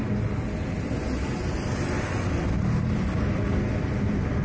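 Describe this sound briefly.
Engines running with road-traffic noise and a steady low hum.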